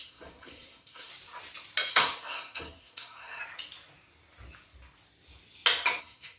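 Metal spoons clinking against china bowls and plates, with scattered light taps and two louder clinks, one about one and a half seconds in and one about five and a half seconds in.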